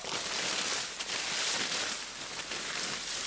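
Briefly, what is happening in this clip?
A stake being hammered into the ground to peg out a tarp shelter.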